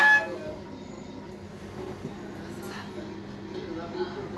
Sound effects > Objects / House appliances
shot-metalscrape-01
Scraping and bowing metal sheets